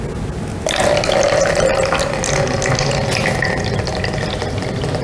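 Water poured from a jug into a plastic funnel sealed onto a plastic bottle, starting about a second in and getting quieter after the first two seconds. The funnel fills but the water does not drain into the bottle, because the sealed bottle is full of air.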